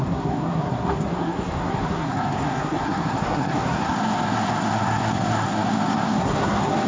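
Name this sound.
tractor engine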